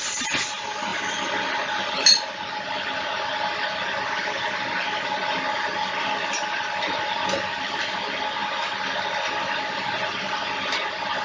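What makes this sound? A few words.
angle grinder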